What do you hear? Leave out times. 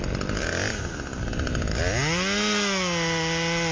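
Two-stroke chainsaw running at high revs and cutting pine, its pitch sagging and recovering as the chain bites.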